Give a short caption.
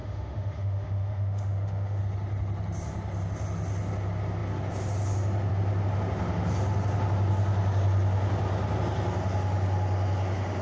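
Class M11 diesel-electric locomotive approaching at track level, its engine a steady low drone that grows steadily louder.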